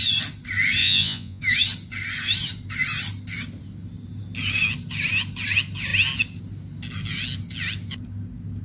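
Electric nail drill with a white bit filing an acrylic nail to shape, in about a dozen short strokes of high grinding hiss whose pitch sweeps up and down with each pass. There is a short break midway, and the strokes stop shortly before the end.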